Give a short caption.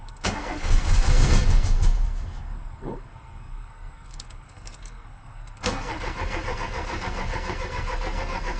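Volkswagen engine being cranked over on the starter without catching, to draw fuel up to its newly cleaned carburetors.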